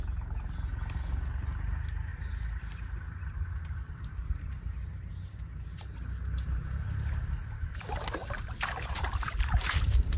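A small hooked fish splashing at the water's surface for a couple of seconds, about eight seconds in, as it is pulled to the bank on a handline. A steady low rumble and bird chirps run underneath.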